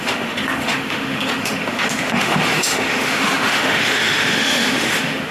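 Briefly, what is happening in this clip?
A person chewing food close to the microphone: scattered small crunches and wet mouth clicks.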